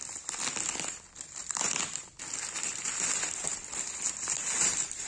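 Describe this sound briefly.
Thin black plastic mailer bag and bubble wrap crinkling and crackling irregularly as they are pulled open and handled by hand.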